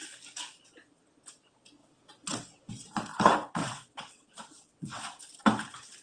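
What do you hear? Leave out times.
Aluminium foil tape being worked: the paper backing liner peeled and crinkled, tape pulled off the roll and rubbed down onto the edges of a cardboard box, in a string of short, irregular crinkling and scraping rustles.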